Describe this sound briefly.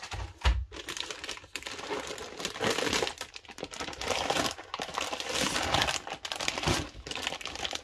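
Clear cellophane bags around model-kit parts crinkling and rustling as they are handled and pulled out of the box, with a few knocks.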